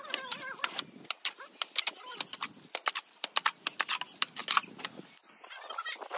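Steel plastering trowel clinking and scraping against a metal mortar pan and slapping cement mortar onto a concrete-block wall: an uneven run of sharp clicks and knocks, quickest about three to four and a half seconds in.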